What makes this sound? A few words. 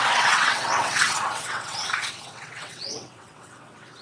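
bird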